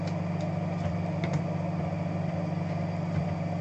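Steady low hum of room tone, with a few faint clicks of cards and plastic card holders being handled.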